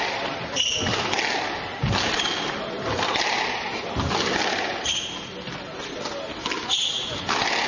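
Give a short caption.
Squash rally.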